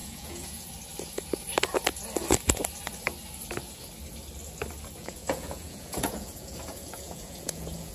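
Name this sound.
clatter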